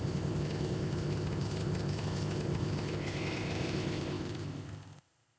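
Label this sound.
lawn tractor engine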